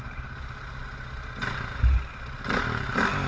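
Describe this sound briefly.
Dirt bike engine ticking over at idle, a low steady rumble.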